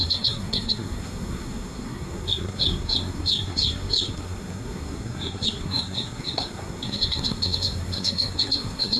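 Domestic chicken chick peeping: short, high, downward-sliding peeps in quick runs of several, with brief pauses between the runs, faint.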